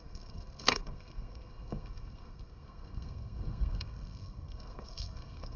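Low, steady rumble of wind on the microphone in an open boat, with one sharp knock about half a second in and a few fainter clicks of gear being handled.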